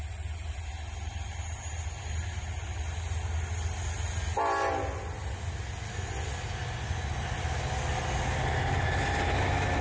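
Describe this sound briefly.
A Norfolk Southern freight train led by two diesel-electric locomotives, an SD70ACe in front, approaches with a low engine rumble that grows steadily louder.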